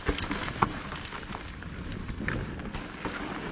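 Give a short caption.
Electric mountain bike riding over a rough dirt trail: tyres rolling over dirt and stones, with a low rumble and sharp knocks and rattles from the bike.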